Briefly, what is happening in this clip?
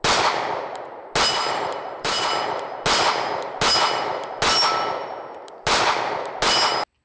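9mm subcompact pistols (SIG P365, Smith & Wesson M&P Shield, Glock 43) firing single shots in three strings: about ten shots, a pause, about eight more, a longer pause.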